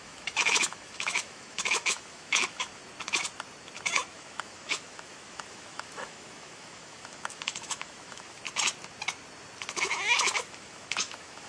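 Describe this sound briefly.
A white cat vocalising in a string of short, broken meows and chirps, spaced irregularly.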